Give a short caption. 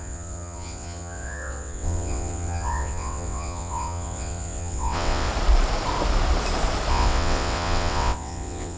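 Garden ambience of birds chirping over a steady high-pitched insect drone.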